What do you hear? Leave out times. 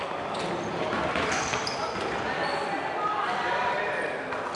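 Dodgeball play in a sports hall: players shouting and calling to each other while the balls thud off bodies and bounce on the wooden court, with the hall's echo.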